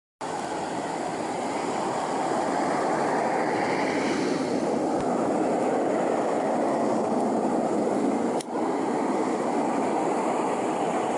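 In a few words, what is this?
ambient noise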